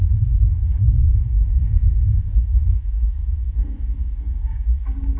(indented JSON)
{
  "title": "metallic bridge railings, Lithuania",
  "date": "2016-08-19 12:10:00",
  "description": "metallic railings of the bridge recorded with contact microphones",
  "latitude": "55.61",
  "longitude": "25.48",
  "altitude": "87",
  "timezone": "Europe/Vilnius"
}